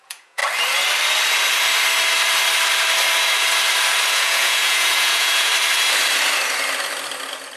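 Electric hand mixer running at a steady speed with a steady whine, its twin wire beaters whipping cream. It switches on about half a second in and fades away over the last two seconds.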